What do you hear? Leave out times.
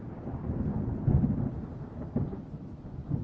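Thunder rolling and slowly dying away over steady rain.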